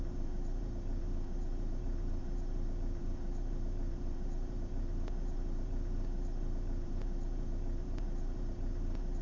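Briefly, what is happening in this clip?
Steady low drone and hiss inside a stationary car.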